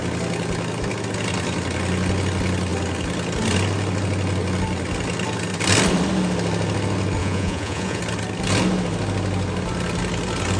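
Heavy truck engine running steadily, the engine sound given for a tow truck, with brief louder surges about three and a half, five and a half and eight and a half seconds in.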